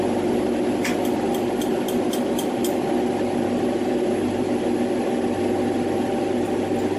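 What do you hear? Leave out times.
Steady rush of a lampworking bench torch flame.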